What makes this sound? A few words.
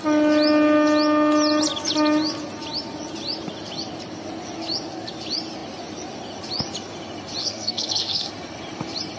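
train horn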